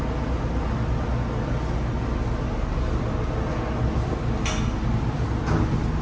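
Steady low machinery hum, with two short, sharp knocks about four and a half and five and a half seconds in.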